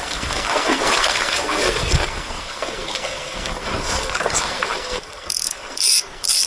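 Fishing reel drag buzzing in four short bursts as a hooked fish pulls line off the reel, over the rush of river water.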